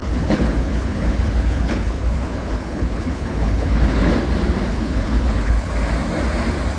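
Goods train's wagons rolling across a steel girder railway bridge: a steady, heavy rumble that starts abruptly a moment in.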